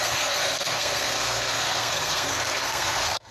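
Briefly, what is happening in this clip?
Masala-coated chicken pieces deep-frying in hot oil in a kadai.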